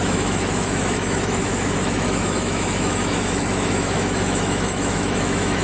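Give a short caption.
John Deere tractor engine running steadily, heard from the driver's seat as the tractor is driven.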